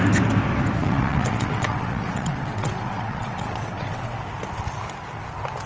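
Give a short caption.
Palomino horse walking under a rider on soft dirt, its hooves falling in a slow clip-clop, over a steady rushing background that slowly fades.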